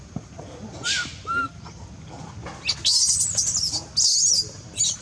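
Baby monkey crying: a few short arched squeaks, then loud, high-pitched screeches from about two and a half seconds in, in two long bouts and a short one near the end.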